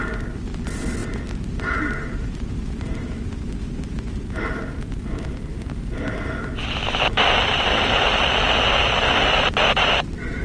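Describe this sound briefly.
Radio static.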